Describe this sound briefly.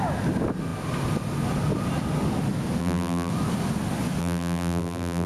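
Vekoma suspended looping coaster train running along its steel track overhead, mixed with a steady rushing noise of water spray and wind on the microphone.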